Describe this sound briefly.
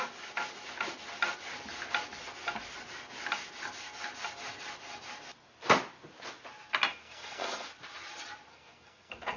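A cloth rubbing briskly back and forth over an oiled, charred wooden board, in many quick strokes.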